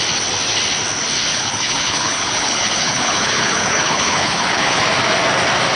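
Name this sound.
insects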